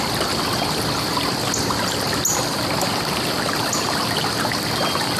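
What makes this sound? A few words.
room tone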